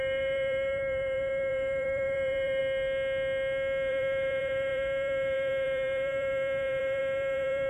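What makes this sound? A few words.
singing voice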